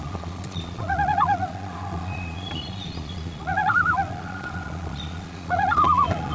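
Common loon giving its territorial yodel: three loud wavering, quavering phrases about two seconds apart, linked by held notes.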